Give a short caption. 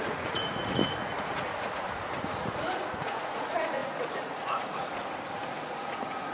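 Footsteps on stone paving at a steady walking pace, with faint voices in the background.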